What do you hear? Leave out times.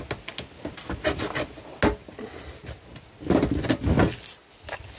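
Knife peeling and cutting sugar cane: irregular scraping strokes of the blade through the rind, with a few sharp cracks and some louder clusters of strokes.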